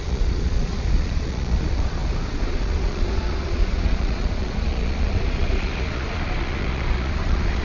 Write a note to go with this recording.
walking in the Street, Very hot weather, Many tourists, Traffic Sound, Sony PCM D50+ Soundman OKM II